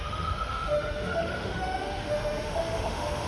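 Osaka Metro Midosuji Line subway train pulling out of the station, its traction motors whining in a steadily rising pitch as it gathers speed, over the steady rumble of the cars.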